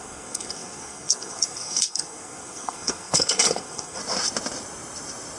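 Metal clicks and snaps from an AK-47 'CCCP' semi-automatic folding pocket knife as its steel mechanism is worked by hand to fold the blade. A few light clicks, a loud snap about one and a half seconds in, a quick run of clicks about a second later, then a softer scrape.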